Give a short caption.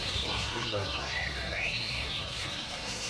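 Caged rosella parrots giving short, repeated chirping calls over a steady low background rumble.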